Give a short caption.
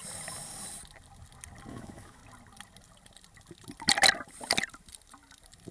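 Scuba diver's regulator breathing underwater.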